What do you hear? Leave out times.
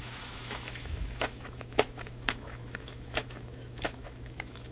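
Soft, close-miked chewing of a sprinkle-coated, chocolate-filled donut: light crunches from the sugar sprinkles and small wet mouth clicks scattered throughout.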